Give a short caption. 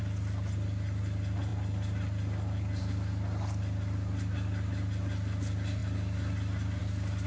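Steady low mechanical hum, like an engine idling, holding the same pitch and level.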